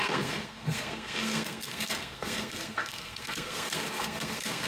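Scattered clicks, taps and crinkles from a disposable aluminium foil pan being handled while seasoning is shaken over it from a shaker jar, over a faint steady hum.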